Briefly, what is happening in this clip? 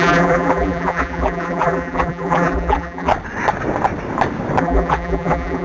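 Horse's hooves clip-clopping on a paved lane, with wind buffeting the microphone in loud gusts.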